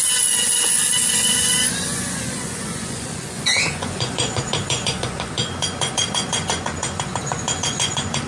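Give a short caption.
Stick arc welding on a steel truck drive-shaft yoke: the welding arc crackles and hisses in long runs, with brief breaks.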